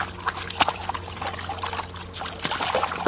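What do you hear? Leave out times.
Hands splashing and trickling in shallow river water, in quick irregular splashes, as a freshly gutted fish is rinsed.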